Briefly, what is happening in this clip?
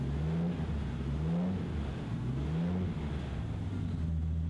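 1993 Dodge Viper's 8.0-litre V10 through a Magnaflow exhaust, idling and blipped: three quick revs early on, a few more single revs including a longer one, a stretch of steady idle.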